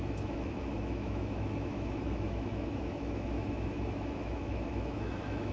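Steady low hum with an even hiss over it: the constant background noise of a room with a machine running.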